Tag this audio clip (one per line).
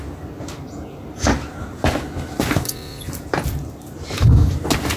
sound
walking